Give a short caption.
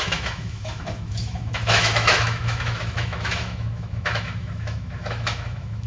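A makeup-removing face wipe rubbed across the face in repeated swishing strokes, over a low steady hum.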